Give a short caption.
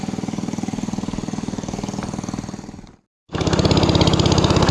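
Small boat engine running steadily.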